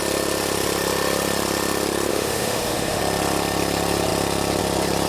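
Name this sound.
tiller engine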